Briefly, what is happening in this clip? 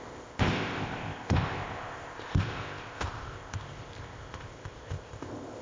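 Volleyballs smacking and bouncing on a gym floor, each impact echoing through the hall.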